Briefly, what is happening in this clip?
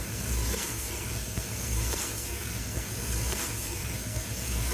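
Beef pieces frying in ghee with spices, a faint steady sizzle as they are stirred in the pot with a silicone spatula.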